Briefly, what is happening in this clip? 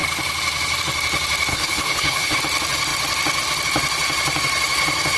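Electric tufting gun running as it punches yarn into the tufting cloth.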